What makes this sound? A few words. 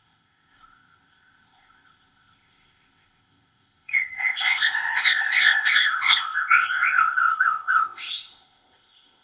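laughingthrush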